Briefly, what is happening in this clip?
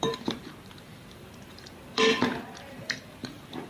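A plastic spoon knocking and clinking against a glass mixing bowl while chicken drumsticks are turned in a thick marinade: a few scattered knocks with a short glassy ring.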